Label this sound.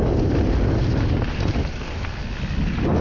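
wind noise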